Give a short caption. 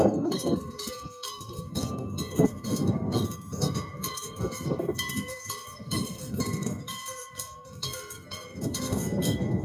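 Metal bell hanging from a walking camel's neck, clanking irregularly with the camel's stride, its ring lingering between strikes.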